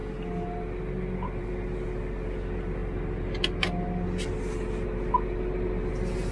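John Deere tractor engine running steadily, heard from inside the cab and slowly getting louder. Armrest control buttons click near the start and about three and a half seconds in, and the console gives two short beeps.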